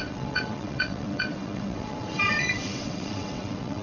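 Polymaker Polysher smoothing machine beeping faintly as it is started: four short, evenly spaced beeps about two-fifths of a second apart, then a quick chirp of stepped tones about halfway through.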